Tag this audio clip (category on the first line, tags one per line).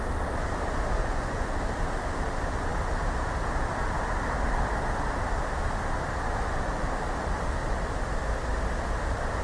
Soundscapes > Nature
field-recording
raspberry-pi
soundscape
natural-soundscape
phenological-recording
nature
alice-holt-forest
meadow